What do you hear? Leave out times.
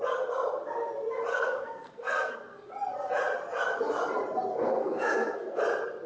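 Dogs barking almost without pause in a shelter kennel block, many barks overlapping, with brief lulls.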